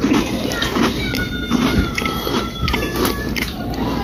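Wafer cookies being bitten and chewed close to the microphone: soft, irregular crunches.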